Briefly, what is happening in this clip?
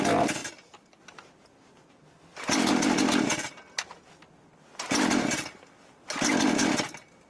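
A Poulan Pro PP4218A 42cc two-stroke chainsaw being pull-started again and again in the cold.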